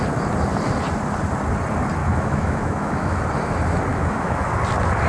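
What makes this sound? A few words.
road traffic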